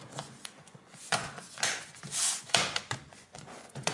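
Dell Inspiron 3585 laptop's bottom cover being pressed back into place by hand: a handful of separate clicks and snaps as its edge clips seat, with a short scrape about halfway through.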